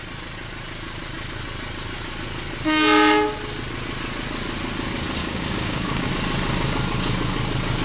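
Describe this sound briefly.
Joglosemarkerto passenger train approaching and passing: the diesel locomotive's rumble grows steadily louder, with two short horn blasts.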